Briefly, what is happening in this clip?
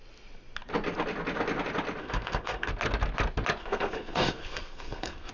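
Laptop keyboard being typed and clicked on in irregular taps.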